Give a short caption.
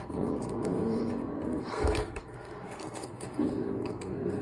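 Sharp plastic clicks and rustling as a die-cast model car is worked loose from its clear plastic display case.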